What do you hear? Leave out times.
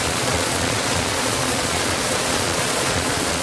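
Steady rush of falling water from a waterfall, an even, unchanging noise.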